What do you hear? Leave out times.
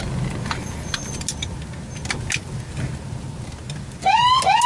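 Car engine accelerating hard, its pitch climbing and dropping through the gears.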